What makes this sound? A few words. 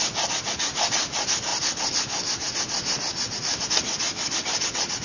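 pencil on paper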